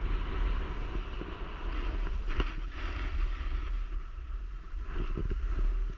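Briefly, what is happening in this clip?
Wind buffeting the microphone of a camera worn while skiing downhill.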